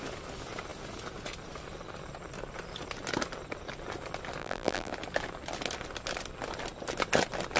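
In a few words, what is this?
plastic packet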